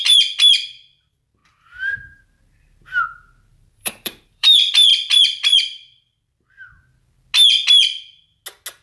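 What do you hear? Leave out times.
Rose-ringed (Indian ringneck) parakeet calling.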